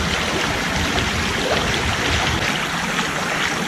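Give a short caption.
Shallow creek water running over stones, a steady rushing hiss.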